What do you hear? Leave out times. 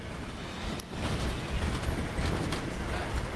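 Hino bus engine and its 'jet' aftermarket exhaust running while the bus is under way, heard from inside the passenger cabin.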